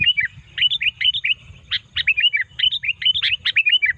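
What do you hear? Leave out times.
Sooty-headed bulbul calling noisily.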